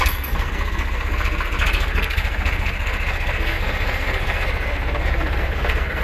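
Diesel tractor engine running steadily with a fast, even low beat, its revs holding level.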